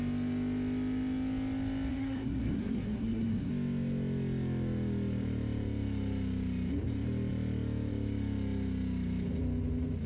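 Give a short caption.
Greenwood Corvette race car's V8 engine at racing speed, heard from inside the cockpit. The engine note climbs slowly.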